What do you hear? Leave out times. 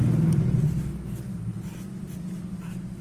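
Pencil scratching on paper in short strokes while sketching, over a steady low hum.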